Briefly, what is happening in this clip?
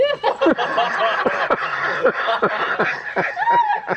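Scattered duck quacks, each short, with quiet between them.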